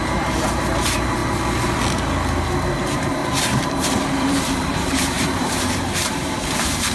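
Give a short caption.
Chairlift terminal machinery running with a steady low hum, and scattered light clicks and clatter over it.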